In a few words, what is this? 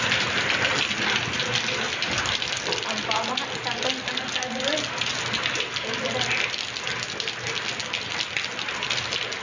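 rain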